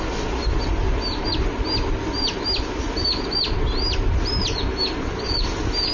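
Baby chicks peeping: a run of short, high cheeps that each fall in pitch, about two or three a second.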